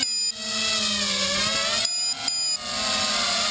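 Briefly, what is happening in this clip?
Four 1806 2400Kv brushless motors and propellers of an FPV250 quadcopter, heard from its onboard camera: a loud buzzing whine in several tones that rises and falls with the throttle. It drops out briefly several times where the throttle is cut.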